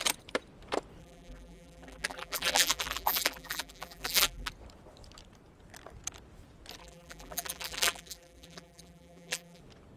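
Steel chains jangling and clinking against the metal cage of an IBC tote as they are pulled tight for lifting, in several short spells with pauses between.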